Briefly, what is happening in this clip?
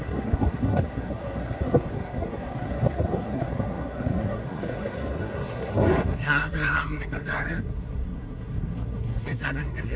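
Sea waves breaking on a rocky shore.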